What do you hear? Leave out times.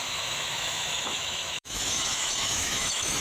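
Angle grinder with an abrasive flap disc grinding the steel blade of an old rusty meat cleaver.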